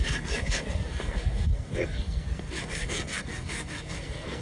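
A horse's muzzle and teeth rubbing and scraping over a shirt as it grooms a person's back: quick, irregular rasping strokes, with a few dull low thumps in the first two seconds.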